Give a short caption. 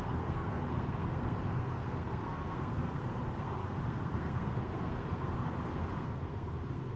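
Steady road and tyre noise of a car at expressway speed, heard inside the cabin while driving through a tunnel.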